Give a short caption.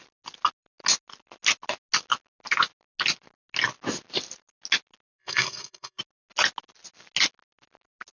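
A person chewing and smacking while eating rice and fish curry by hand: irregular short clicks and smacks.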